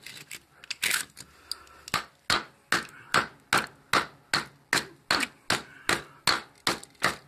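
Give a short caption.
Hammer blows striking a microwave transformer, knocking the copper coil out of its split steel core.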